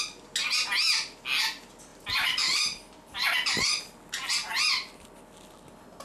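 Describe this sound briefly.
Indian ringneck parakeet squawking and chattering at its own reflection in a mirror.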